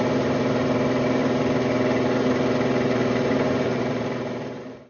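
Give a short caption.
A 1978 Powermatic-Burke Millrite milling machine's spindle running steadily with a steady hum while it drills a row of small holes, one after another, across an armature bar.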